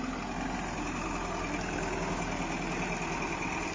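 Engine of a large Starbus passenger bus running steadily as the bus moves slowly past at close range.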